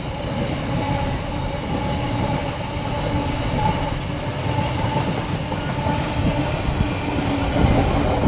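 Freight train of empty flat wagons rolling past, a steady rumble and clatter of wheels on the track.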